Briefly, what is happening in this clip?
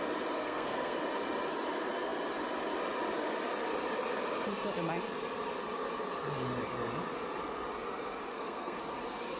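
Handheld hair dryer blowing steadily on a golden retriever's coat, a rushing of air with a high whine.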